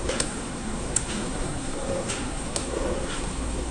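A few faint, irregular computer-mouse clicks over low room noise.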